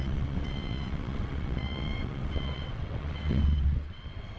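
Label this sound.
variometer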